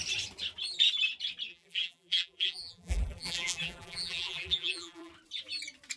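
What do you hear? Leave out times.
A large flock of budgerigars chattering continuously, many birds at once, with wing flutters as birds fly between perches.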